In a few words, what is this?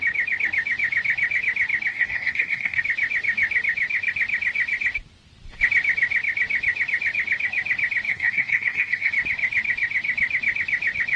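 greenfinch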